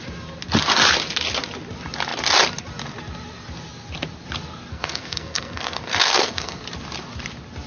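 Trading-card booster pack wrappers crinkling as packs are handled and cards are sorted, with three louder bursts of crinkling: a longer one about half a second in, a short sharp one a little later, and another about five and a half seconds in.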